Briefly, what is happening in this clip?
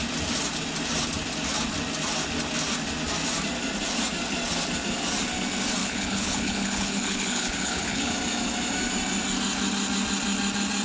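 Handheld power drum auger (drain snake) running, its cable spinning in a kitchen sink drain line clogged with grease.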